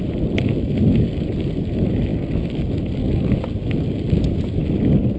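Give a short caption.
Mountain bike rolling over a dirt and gravel track, heard from a camera on the rider: a steady low rumble of tyres on the track and wind, swelling now and then.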